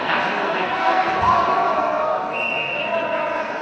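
Overlapping voices calling out in a large, echoing sports hall, with a low thud about one and a half seconds in and a brief steady high tone a little after the middle.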